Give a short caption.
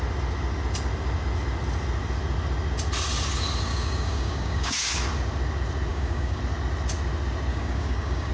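Ferromex diesel freight locomotives passing close at low speed, their engines giving a steady deep rumble.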